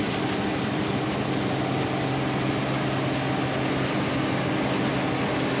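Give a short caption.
Case IH 1680 combine running steadily while harvesting soybeans.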